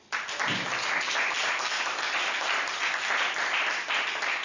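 Applause from a room of people, breaking out suddenly just after the start as many hands clap together.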